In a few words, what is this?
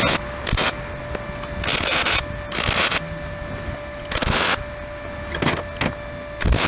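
MIG welder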